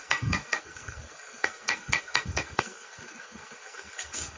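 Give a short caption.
Hand chisel tapped into wood as a dome is carved.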